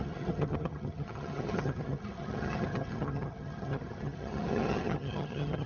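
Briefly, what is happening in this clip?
Wind rumbling against a handheld camera's microphone, with small knocks and clicks of the camera being handled.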